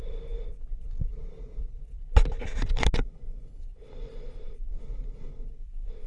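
A hiker's heavy breathing close to the microphone, one breath about every second, with a loud scrape and clatter about two and a half seconds in as hand or camera brushes the rock.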